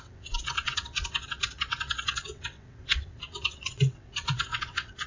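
Typing on a computer keyboard: quick runs of keystrokes, with a short lull a little after halfway.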